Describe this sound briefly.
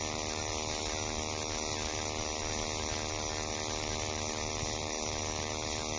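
Steady electrical mains hum with many evenly spaced overtones, over a faint steady hiss, carried on the sewer inspection camera system's recording.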